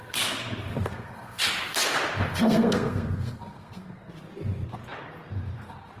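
A few short, sharp swishing sounds, then soft low thuds near the end, as a lifter moves about and sits down on a weight bench.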